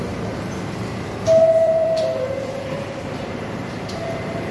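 R62 subway train on the 3 line starting to pull out of the station, with a steady low rumble. About one and a half seconds in, a sudden loud two-note tone sounds for about a second, the second note a little lower. A fainter tone returns near the end.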